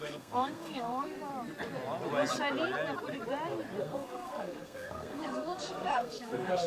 Rubikiai, Lithuania, russian tourists
drunken roussian tourists at the lake